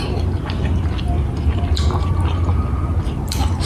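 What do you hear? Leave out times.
Two people chewing steamed momos, with soft wet mouth smacks and clicks as they eat by hand.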